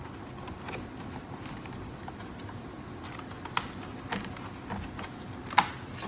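Scattered light plastic clicks and taps as a Dell Precision 7530 laptop keyboard is handled, fitted and pressed into the chassis. Two sharper clicks come a little before four seconds and near six seconds.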